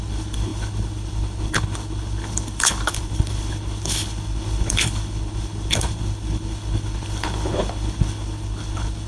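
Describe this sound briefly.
Hands stretching, folding and squeezing glossy slime, giving scattered sticky clicks, pops and snaps at irregular intervals.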